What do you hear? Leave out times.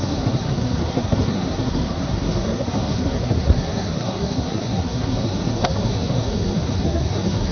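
Steady, gusty low rumble of wind buffeting the microphone.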